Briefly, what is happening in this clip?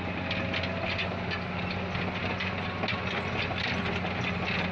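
Wheel loader's diesel engine running steadily under load, heard from inside the cab.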